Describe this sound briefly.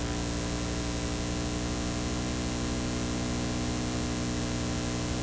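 Steady electrical mains hum with its overtones under a hiss of static.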